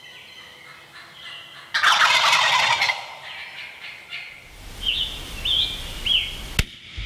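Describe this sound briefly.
Wild turkey gobblers gobbling.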